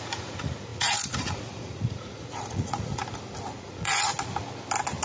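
A thick black nylon zip tie being pulled tight through its locking head, ratcheting in short pulls about a second in and again about four seconds in, with light clicks between.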